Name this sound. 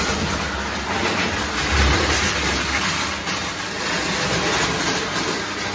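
toy train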